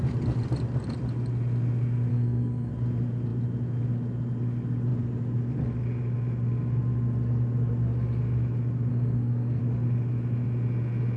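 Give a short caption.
Turboprop airliner's engine and propeller at takeoff power, heard from inside the cabin beside the propeller: a loud, steady, low propeller drone.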